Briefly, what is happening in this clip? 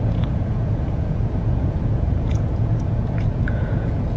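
Steady low machine hum heard from inside a parked car's cabin, with a few faint ticks.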